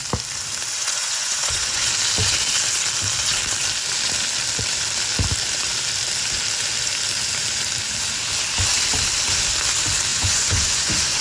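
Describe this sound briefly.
Sliced pork sizzling in garlic-infused oil in a frying pan as it is stir-fried. The sizzle starts sharply as the first slices go in.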